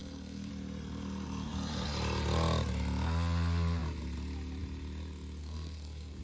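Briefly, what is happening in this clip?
Small dirt bike engine running as a child rides it around, its pitch rising and falling with the throttle.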